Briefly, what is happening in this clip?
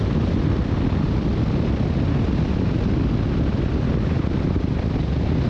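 Yamaha Tracer 7's 689 cc parallel-twin engine running under heavy wind rush while riding.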